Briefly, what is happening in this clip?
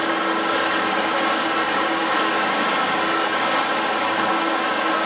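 Freightliner Class 66 diesel locomotive running through with its two-stroke V12 engine droning steadily.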